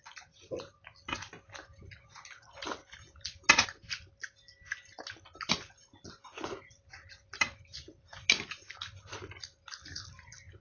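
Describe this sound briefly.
Eating by hand: fingers squishing and mixing rice with dal on plates, with chewing and lip smacks coming as many irregular short clicks. A faint steady hum runs underneath.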